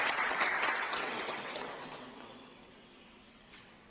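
A room of people applauding, the clapping dying away over about three seconds.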